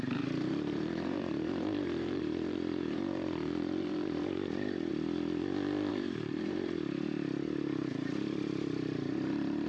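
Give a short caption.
A 150cc pit bike engine running under load on a trail ride.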